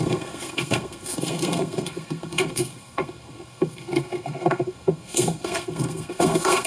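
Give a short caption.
Locking pliers clicking, knocking and scraping against a stuck screw at a golf cart's starter solenoid as they are clamped on and worked to make it turn. Irregular knocks.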